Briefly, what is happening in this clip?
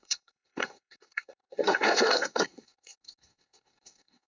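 Acorns clicking and rattling in a plastic tub as a grey squirrel digs through the pile: a few short scrabbles.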